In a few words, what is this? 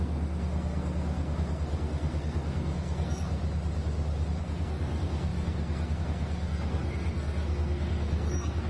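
passenger train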